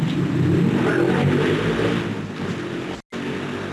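Vehicle engine noise from an old film's soundtrack, played back over web-conference audio. It fades over the last couple of seconds and drops out briefly about three seconds in.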